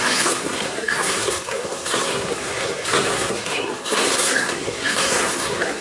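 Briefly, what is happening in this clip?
Hand-milking a cow.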